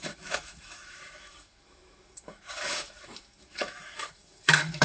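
Knife cutting the rib bones off a smoked prime rib roast: several short scraping strokes along the bone, a longer slicing stroke about two and a half seconds in, and a few louder knocks on the wooden cutting board near the end.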